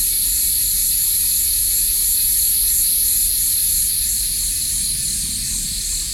Beitou, Taipei - Cicadas
Cicadas, Frogs calling, Sony PCM D50 + Soundman OKM II
北投區, 台北市 (Taipei City), 中華民國, 22 June 2012